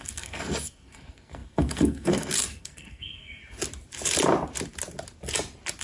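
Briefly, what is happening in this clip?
Manga paperback volumes being slid, pushed together and knocked into place on a bookshelf by hand: irregular scraping, rustling and crinkling, with a handful of louder thunks as the books hit the shelf and each other.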